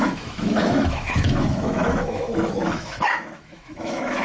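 A Kooikerhondje and a Tibetan Terrier–poodle mix growling as they play tug-of-war with a dog toy, broken by a short, loud bark about three seconds in.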